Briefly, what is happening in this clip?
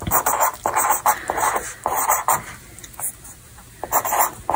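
Pen writing on paper: quick runs of short scratchy strokes as words are written out.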